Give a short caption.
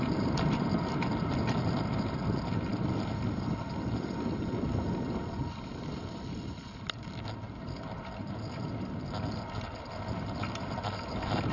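Wind rumble and road vibration picked up by a handlebar-mounted action camera on a moving bicycle, a steady low rumble with a few brief rattles.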